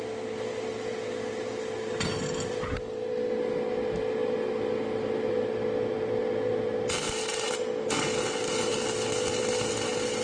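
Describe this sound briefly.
Inverter stick welder running.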